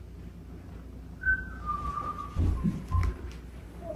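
A person whistling a few notes that step down in pitch: a short high note, a longer lower one, then a brief lower note. Two dull thumps come in the second half.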